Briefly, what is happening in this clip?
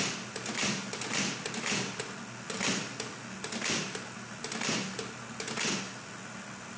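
1940s IBM Electromatic electric typewriter being tested key by key.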